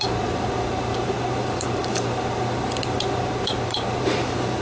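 Small carving knife cutting into a small wooden carving: a string of sharp, quick clicks as thin chips snap off, about seven over a few seconds, over a steady low hum.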